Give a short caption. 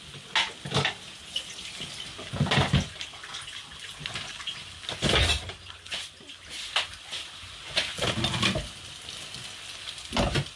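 Kitchen clatter: dishes and pans knocking and clinking irregularly, with water running at a sink and a spatula stirring in a frying pan over a steady hiss.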